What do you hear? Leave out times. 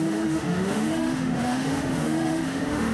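Several drift cars' engines revving hard at once during burnouts and donuts.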